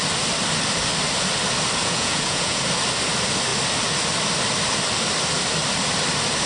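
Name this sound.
stream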